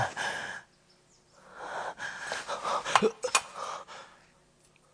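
A person gasping in long, laboured breaths in three stretches, with a couple of short sharp clicks or knocks about three seconds in.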